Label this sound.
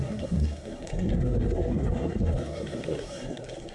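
scuba bubbles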